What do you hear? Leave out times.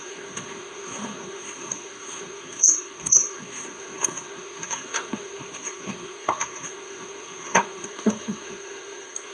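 Small hand-tool work in an acoustic guitar's bridge pin holes: faint scrapes and clicks against the wood.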